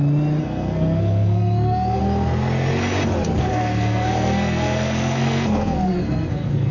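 Turbocharged Dodge Ram SRT-10's V10 engine accelerating, heard from inside the cab. The engine note dips briefly about half a second in, then climbs in pitch with a high whine rising alongside, and falls back near the end as the throttle eases off.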